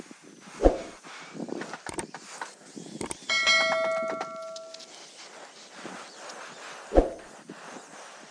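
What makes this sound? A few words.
metal ringing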